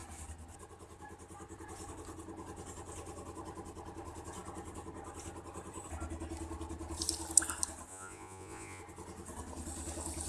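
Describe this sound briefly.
Metal kitchen utensils clinking.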